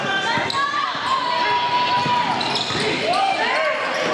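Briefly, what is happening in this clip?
Live basketball game sounds on a hardwood court: a ball bouncing, short squeaks from sneakers, and players and spectators shouting across each other. There is no commentary.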